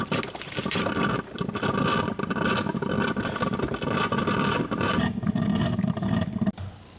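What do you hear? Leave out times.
A drink being poured into a clear plastic cup and tumbler, with plastic clinks and knocks from cups and lids.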